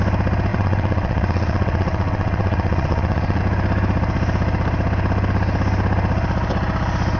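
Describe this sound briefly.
Four-wheeler (ATV) engine running steadily at an even speed.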